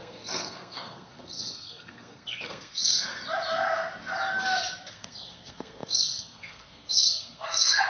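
Budgerigars chirping and fluttering their wings: short high chirps scattered throughout, with longer, steadier calls about three seconds in and again near the end.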